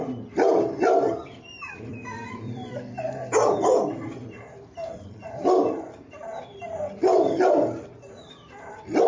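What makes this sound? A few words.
dog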